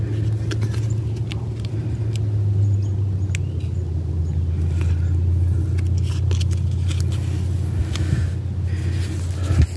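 A steady low mechanical rumble, like a motor running, with faint crackles from the backing being peeled off a vinyl sticker.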